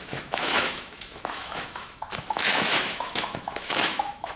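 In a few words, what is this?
paper tearing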